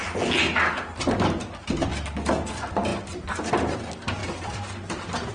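Two domestic cats fighting: repeated short yowls and screeches over scuffling and knocks of their bodies on wooden deck boards.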